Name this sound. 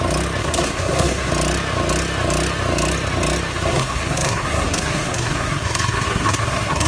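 small engine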